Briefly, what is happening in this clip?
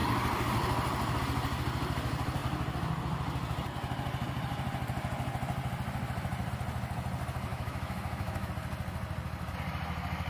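Walk-behind power tiller's single-cylinder diesel engine running steadily under load while its rotary tiller churns the soil.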